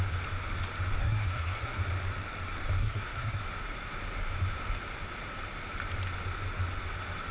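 Kawasaki KLR650's single-cylinder engine idling, heard muffled as a low, uneven rumble, over a steady rush of creek water.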